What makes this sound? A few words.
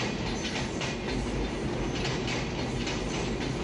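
passing train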